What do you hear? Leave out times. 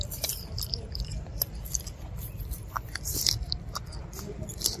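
A macaque chewing corn kernels off the cob close by, with irregular crisp crunches and wet chewing.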